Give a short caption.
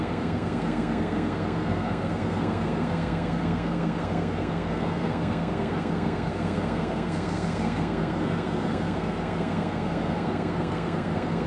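Hino BJG-HU8JLFP city bus under way, heard from inside the cabin.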